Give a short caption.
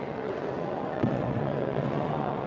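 Badminton racquets striking the shuttlecock in a doubles rally.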